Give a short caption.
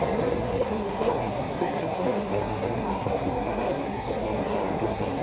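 Running noise of an ET2M electric multiple unit at speed, heard from inside the passenger car: a steady rumble and hum.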